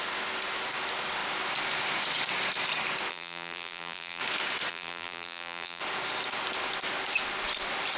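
Light, irregular metallic clicks, taps and scraping of the polished metal tube sections of a Congestus tube mod, handled and screwed together on their fine threads.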